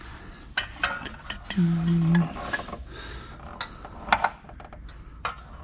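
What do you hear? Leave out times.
Hand tools and metal parts clinking and knocking in an irregular string of sharp clicks.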